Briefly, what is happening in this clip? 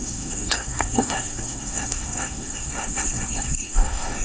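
Steady high-pitched insect drone.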